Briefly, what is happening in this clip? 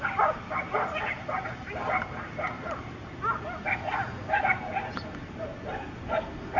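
A pack of dogs fighting.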